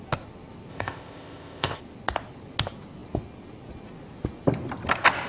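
A series of sharp, separate taps and clicks, about a dozen at uneven intervals, with a small cluster near the end.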